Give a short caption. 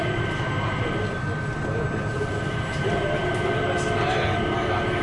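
Changi Airport Skytrain people mover running along its guideway, heard from inside the cabin: a steady low rumble with constant whining tones over it.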